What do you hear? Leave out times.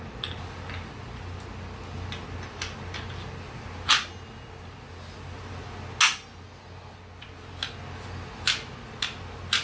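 Scattered metallic clinks and knocks of a motorcycle's rear drum-brake parts being handled, as the brake shoes and their springs are worked off the brake panel.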